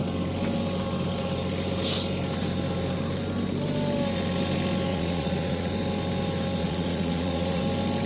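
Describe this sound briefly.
Kioti CK4010 compact tractor's diesel engine running steadily under a working load, with a steady high whine above it that shifts slightly in pitch a few times as the tractor drags snow with its front bucket.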